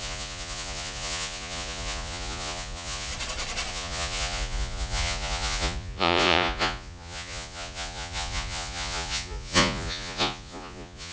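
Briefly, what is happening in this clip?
Paintbrush scrubbing and stroking oil paint onto a stretched canvas, a steady rubbing hiss with a few sharper, louder sounds.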